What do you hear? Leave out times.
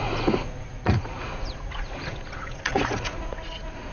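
Scattered light clicks, knocks and metallic jingling of fishing tackle, a metal spoon lure and its swivel, being handled in a small boat.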